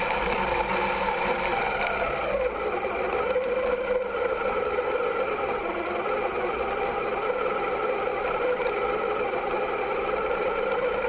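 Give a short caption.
Electric motor and geared drivetrain of an Axial SCX10 II RC crawler whining as it drives through snow, heard close up from a camera on the truck.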